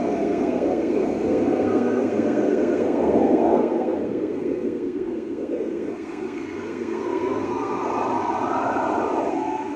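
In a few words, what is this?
traffic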